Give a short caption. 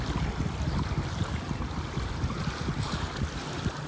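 Small waves lapping gently on a sandy shore, with wind gusting on the microphone as low, uneven rumbles.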